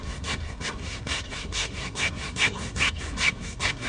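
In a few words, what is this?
air pump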